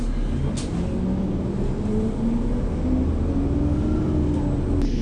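City bus running, heard from inside the cabin: a steady low drivetrain rumble with a whine that rises in pitch as the bus picks up speed. A couple of sharp rattles near the end.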